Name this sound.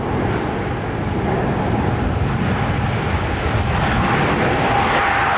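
jet airliner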